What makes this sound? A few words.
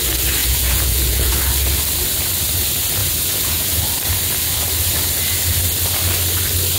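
leaves rustling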